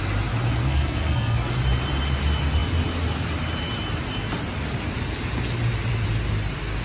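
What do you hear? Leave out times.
Heavy rain on a city street: a steady hiss of rain and tyres on the wet road, with the low rumble of passing cars and other traffic.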